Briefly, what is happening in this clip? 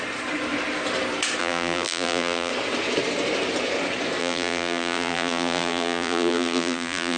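Hornby West Country class model steam locomotive running round the layout track, a steady motor and wheel noise that grows louder and softer as it goes round the loop.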